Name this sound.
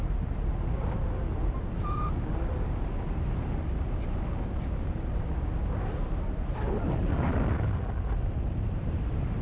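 wind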